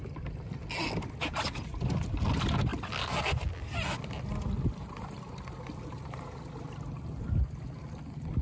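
Wind rumbling on the microphone over open sea, with a few brief louder noise surges in the first half, the loudest about two and a half seconds in.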